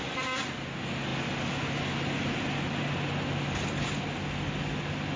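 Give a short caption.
Steady bus engine and road noise heard from inside the cab at highway speed.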